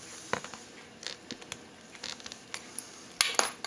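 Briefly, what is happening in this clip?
Small metallic clicks and clinks from the links of a Twist-O-Flex expansion watchband as its side tabs are pried with a small flat-blade screwdriver. The clicks come scattered.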